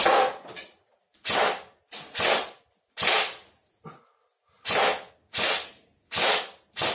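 G&G GR25 airsoft electric rifle firing single shots one after another: about nine sharp cracks at irregular intervals of under a second, each trailing off briefly in the small concrete room.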